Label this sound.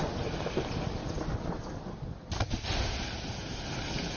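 underwater explosion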